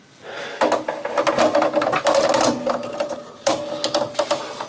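Rapid clicking and rattling of wires and a plastic circuit breaker being handled and fitted inside a metal breaker panel, with one sharp click about three and a half seconds in.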